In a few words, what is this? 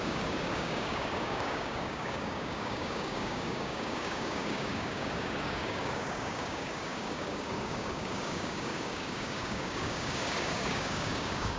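ocean surf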